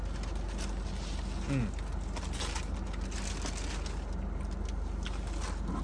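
Eating sounds from a cheesy bean and cheese burrito being bitten and chewed, with a few faint wet clicks and one appreciative "mm" about one and a half seconds in, over a steady low hum.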